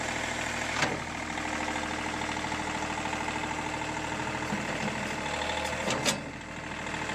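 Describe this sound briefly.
John Deere 3038E compact tractor's three-cylinder diesel engine running steadily just after starting.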